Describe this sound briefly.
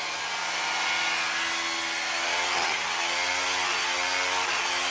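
Corded electric drill with a long masonry bit boring into a concrete floor, running continuously.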